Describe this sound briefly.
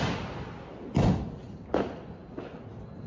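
Sony Fireworks '21st Century' 24-shot aerial cake firing: a string of about seven sharp bangs from shells launching and bursting overhead. Four loud bursts, each trailing off in a long echo, are mixed with smaller pops in between.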